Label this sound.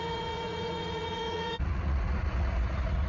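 horn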